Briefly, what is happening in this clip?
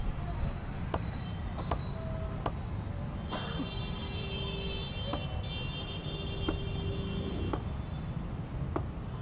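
A cleaver chopping neem chew-stick twigs on a wooden stump.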